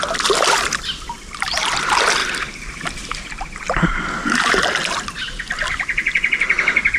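Water splashing with scattered light knocks and clicks, and a fast, even ticking near the end.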